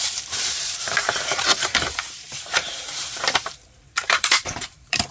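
Clear plastic packaging from unboxed miniature figures being handled and gathered up: a crinkling, crackling rustle with scattered clicks, and a quick run of sharp crackles about four seconds in.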